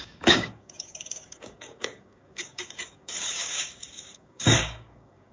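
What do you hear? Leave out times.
Packing sneakers by hand: plastic wrap and tissue paper rustling and crinkling, and cardboard shoebox lids and flaps knocking and sliding, heard as many short separate sounds.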